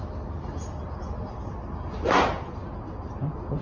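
Golf iron striking a ball off a driving-range hitting mat: a single sharp crack about two seconds in, with a brief tail.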